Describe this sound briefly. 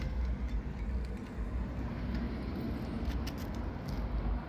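Road traffic running steadily.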